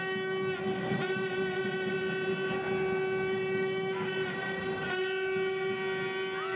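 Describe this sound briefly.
A loud horn holds one steady note almost without pause, breaking off briefly a few times, over the sounds of a basketball game in a hall.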